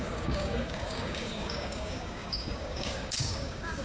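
Low background chatter of voices in a school gymnasium during a break in play, with a soft thump about half a second in and a sharp knock near the end.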